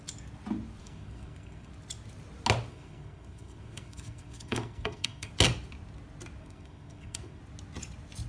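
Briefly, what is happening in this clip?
Spring-loaded desoldering pump snapping as it sucks molten solder off the pins of a relay on a microwave oven's control board: about half a dozen sharp clicks spread out, with smaller ticks and taps of tools on the board and bench in between.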